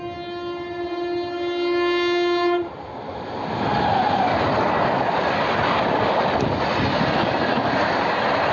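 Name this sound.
passenger train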